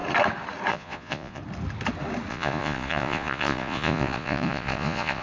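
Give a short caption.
Skateboard wheels rolling over brick paving, with sharp clacks and knocks of the board and trucks.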